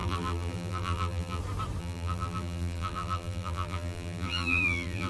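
Wetland birds calling: short notes in quick clusters, repeated every half second or so, with one louder downward-sliding whistled call about four and a half seconds in, over a steady low hum.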